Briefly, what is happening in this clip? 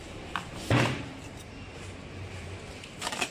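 Handling knocks from a spool of stainless-steel welding wire being fetched and handled: four short knocks.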